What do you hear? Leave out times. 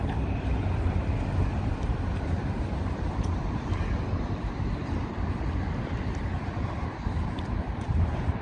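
Street ambience.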